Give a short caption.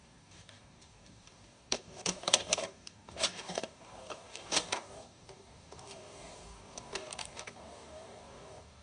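A VHS cassette clatters and clicks as it is pushed into a Sharp VC-MH72 video recorder and drawn in by the mechanism.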